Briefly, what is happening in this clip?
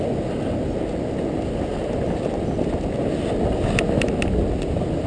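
Fat bike riding over snow: a steady low rolling rumble with faint scattered clicks.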